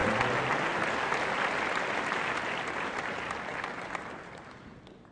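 Audience applause, many hands clapping, fading away gradually over about five seconds.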